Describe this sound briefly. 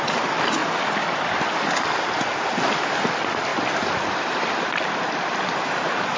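Steady rush of flowing river water.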